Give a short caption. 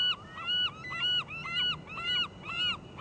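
Glaucous-winged gull calling.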